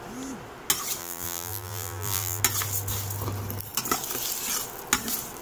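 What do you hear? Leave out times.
A steel spoon stirring vermicelli frying in ghee in a stainless steel pan, with quick, irregular clinks and scrapes of metal on metal over a light sizzle.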